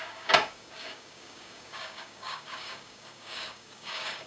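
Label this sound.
knife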